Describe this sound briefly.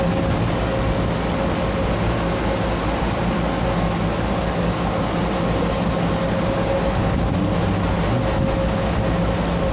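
Steady rushing noise of wind on a handlebar-mounted camera's microphone and bicycle tyres rolling on asphalt while riding, with a steady high hum throughout and a few small knocks from the bike later on.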